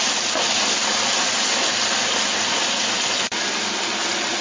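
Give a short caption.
Curry paste of onions, scallions and tomato sizzling as it fries in a pan, with a spoon stirring it and now and then scraping and tapping the pan.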